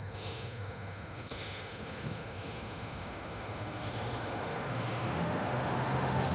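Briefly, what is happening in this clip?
Insects chirring steadily in two continuous high-pitched tones.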